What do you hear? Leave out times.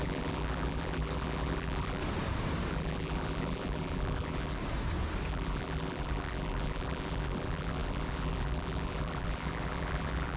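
Stream with small waterfalls, water rushing in a steady, even wash.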